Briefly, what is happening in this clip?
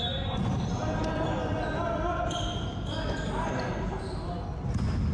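Basketball game sounds in a large echoing gym: a ball thudding on the court floor several times, with indistinct players' voices and a short high squeak.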